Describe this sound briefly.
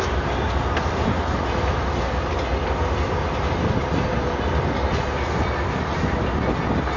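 Steady low rumble of a boat's diesel engine running at an even speed, with a noisy wash of wind and water over it and a few faint clicks.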